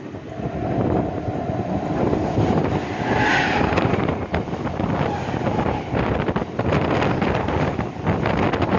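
Wind buffeting the microphone at the open door of a moving Mumbai suburban electric local train, over the steady running noise and irregular clatter of its wheels on the rails, as another local train passes close alongside on the next track.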